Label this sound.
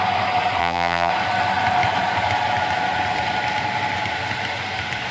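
model train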